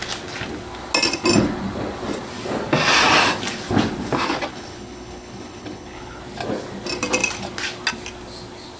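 Silicone spatula scraping and stirring in a stainless steel saucepan of thick sugar syrup, with scattered light clinks and knocks of cookware. Near the end a metal mesh strainer clinks against a glass measuring cup.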